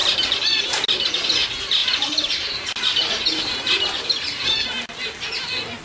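Many zebra finches calling at once: a dense, continuous chorus of short chirping calls overlapping one another.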